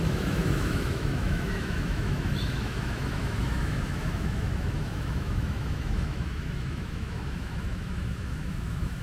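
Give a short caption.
Street traffic.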